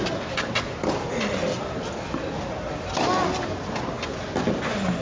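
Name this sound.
tennis ball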